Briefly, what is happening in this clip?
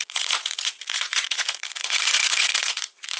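Hands squeezing coated lumps of clay so the hardened shell on their surface cracks, giving dense, crisp crackling and crunching in many short irregular bursts.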